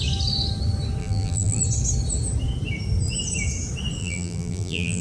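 Woodland birdsong: several birds singing and chirping in overlapping short phrases, over a steady low rumble.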